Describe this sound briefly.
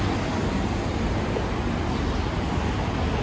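Steady, busy city road traffic: a continuous mix of engine rumble and tyre noise from passing motor vehicles.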